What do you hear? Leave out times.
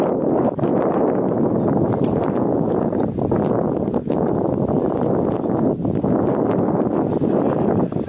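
Wind buffeting the camera microphone, a steady loud rush, with scattered small clicks and knocks throughout.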